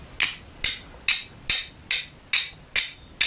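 Two flint stones struck against each other, nine sharp clicking strikes at an even pace of a little over two a second.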